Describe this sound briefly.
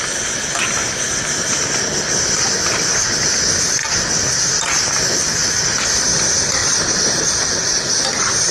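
Sugar syrup bubbling in a nonstick pan as fried milk buns are turned through it with a metal ladle: a steady high hiss with scattered sharp pops.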